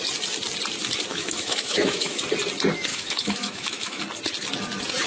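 A small puppy lapping milk from a drinking glass with its tongue: a quick, uneven run of wet slurping clicks, with a few louder slurps around the middle.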